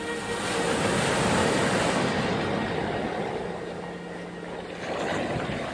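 Small waves washing in over a flat sandy beach, a hiss of surf that swells about half a second in, eases off and rises again near the end.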